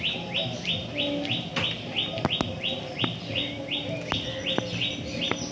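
A fast run of short, high chirps, each falling in pitch, about three a second, stopping about four and a half seconds in, with several sharp cracks scattered through; the loudest crack comes about three and a half seconds in.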